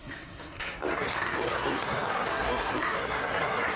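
A room full of people applauding. The clapping starts suddenly about a second in and goes on steadily.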